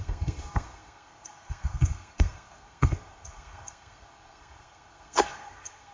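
Computer mouse clicks and a few keyboard keystrokes, spaced out, with the sharpest click about five and a half seconds in.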